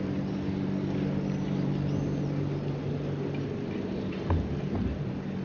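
Steady low engine hum, fading somewhat after the middle, with a single knock about four seconds in.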